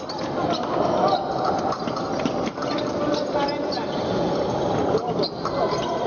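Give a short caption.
Fencing footwork thudding on a metal piste and scattered sharp clicks of épée blades, over continuous chatter from many voices echoing in a large hall.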